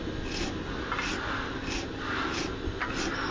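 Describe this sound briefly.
Raw green mango being cut into small pieces against a fixed upright kitchen blade on a wooden base.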